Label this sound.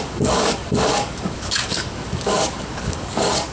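foam scraping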